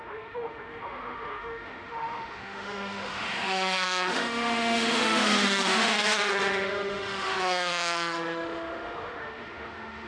British Motorcycle Grand Prix 2004 ... 125 qualifying ... one point stereo mic to mini-disk ...
Derby, UK, July 2002